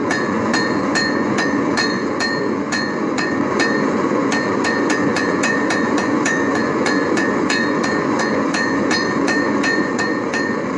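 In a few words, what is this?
hammer on anvil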